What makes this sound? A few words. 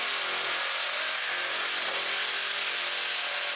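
power shears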